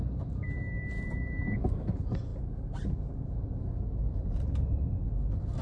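A steady low rumble, with a short high-pitched beep about half a second in and a few faint clicks.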